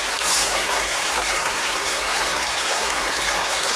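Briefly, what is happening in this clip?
Small rocky creek running over stones in a shallow riffle, a steady rush of water.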